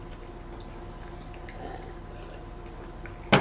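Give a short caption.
Close-miked eating sounds: wet chewing and small lip-smacking clicks on a large burger.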